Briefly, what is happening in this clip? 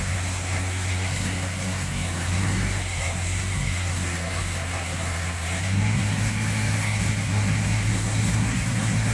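Tractor diesel engine running steadily under power.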